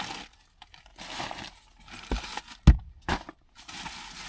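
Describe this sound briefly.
Kitchen items being handled and packed into a clear plastic storage bin: irregular knocks, clunks and scrapes of a pot, lid and bottles against hard plastic, with stretches of rustling.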